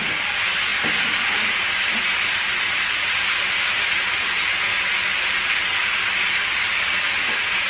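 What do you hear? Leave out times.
Vegetable kurma simmering in a kadai on a gas flame, giving a steady sizzling hiss.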